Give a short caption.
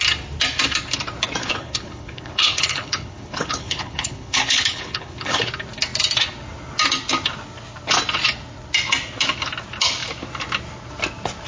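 Irregular metal clicks and clinks of a ratchet wrench and socket working the main-cap bolts of a 1.3L Suzuki Samurai engine block as they are loosened.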